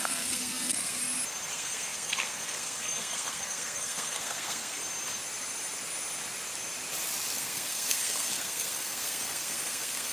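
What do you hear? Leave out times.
Rainforest riverside ambience: a steady rushing like running water, with a thin high insect drone above it. It shifts abruptly a few times.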